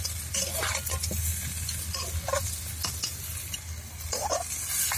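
Metal spatula stirring and scraping a thick curry in a steel wok, with irregular sharp metal-on-metal clinks over a light sizzle; the curry is done and being finished off the fire.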